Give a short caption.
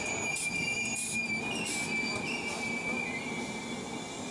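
Arriving passenger train slowing at a platform: a steady high-pitched squeal from the wheels and brakes.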